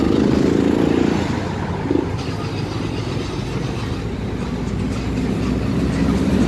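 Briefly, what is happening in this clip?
Road traffic passing a roadside spot.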